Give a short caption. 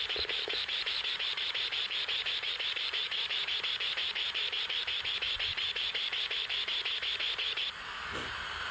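Portable AM/FM radio's speaker giving out loud, rapidly pulsing buzzy static as the output of a homemade satellite-LNB metal detector.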